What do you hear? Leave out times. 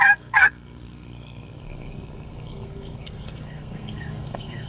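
Wild turkeys calling.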